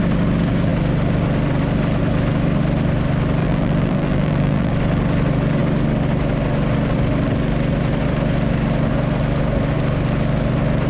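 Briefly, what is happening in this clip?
Engine of a river motorboat running steadily at a constant speed, a low even hum with water and hull noise over it.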